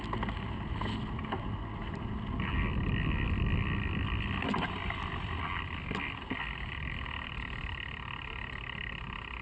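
Steady low rumble of road and vehicle noise, with a low engine-like hum in the first half, and sharp knocks about four and a half and five and a half seconds in.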